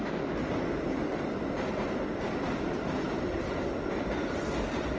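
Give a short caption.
New York City Subway A train pulling out of the station.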